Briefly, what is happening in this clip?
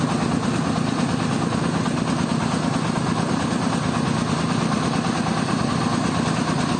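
Mobile rice mill on a three-wheeled vehicle running steadily: its engine and milling machinery make a loud, unbroken hum while the rice is being milled.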